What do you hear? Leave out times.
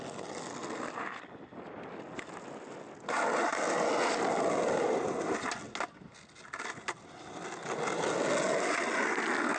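Skateboard wheels rolling over rough concrete, a gritty rumble that swells loud as the board passes close and fades as it moves away.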